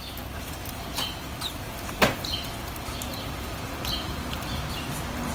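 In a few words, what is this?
sparrow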